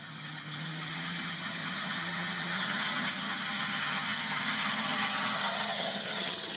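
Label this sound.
gyroplane engine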